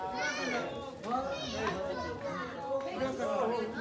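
Mixed chatter of guests in a large hall, with high children's voices among the adult voices.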